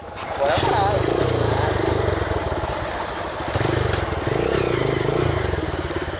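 Motorcycle engines running close by, rising and surging in bursts from about half a second in as the bikes are revved to move off.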